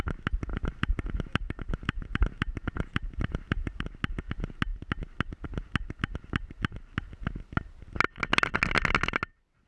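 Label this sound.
dog running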